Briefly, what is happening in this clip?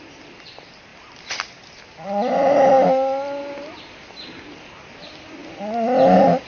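A ewe in labour bleating.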